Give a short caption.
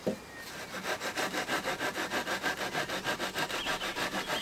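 A spirit level drawn back and forth in a sawing motion across wet concrete, screeding it level.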